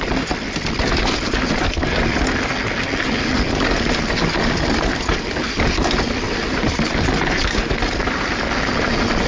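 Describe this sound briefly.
A 2022 Transition Sentinel full-suspension mountain bike descending a rough trail: the tyres roll over dirt and rock with a steady low rumble and constant rattling and knocking from the bike.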